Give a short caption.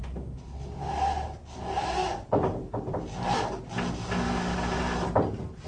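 Cordless drill driving a screw through a plywood straightedge strip into a rough-cut board.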